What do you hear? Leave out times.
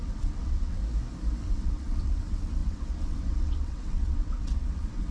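Steady low rumble and hum, with scattered light metallic clicks and taps from an oil can's spout working at a locomotive's rear axle box oil pot.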